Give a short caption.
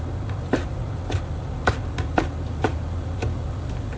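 Kitchen knife cutting boiled pork on a plastic cutting board.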